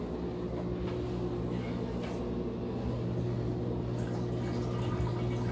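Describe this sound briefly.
Steady low hum in a small bathroom, with faint dripping water and scattered light clicks.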